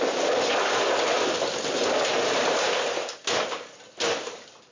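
Loose material poured from a plastic bucket into a galvanized steel trash can, a steady rushing pour. About three and a half seconds in it stops, and a shovel strikes and scrapes in the can, one sharp stroke about every three quarters of a second.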